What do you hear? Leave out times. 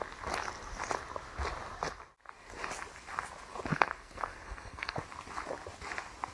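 Footsteps of someone walking on a dirt forest path, a soft irregular series of scuffs and light crunches.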